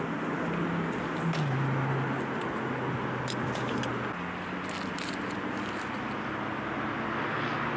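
Tarot T810 hexacopter's 320KV brushless motors spinning its 15-inch carbon propellers at idle on the ground, a steady low hum that steps down in pitch about a second in and back up a few seconds later. A sharp click comes with the pitch drop, and a few light high ticks follow in the middle.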